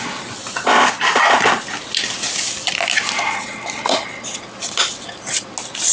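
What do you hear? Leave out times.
Trading cards being handled: faint light clicks and short papery swishes as the cards are slid, flicked and set down, scattered irregularly through the stretch.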